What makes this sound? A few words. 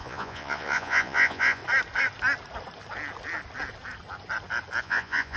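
duck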